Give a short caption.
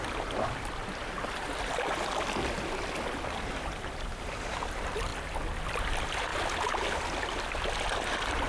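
Gentle sea water lapping and sloshing against the rocks, in small irregular splashes.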